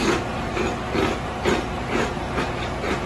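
A person chewing food with the mouth close to the microphone, soft wet mouth sounds about two chews a second.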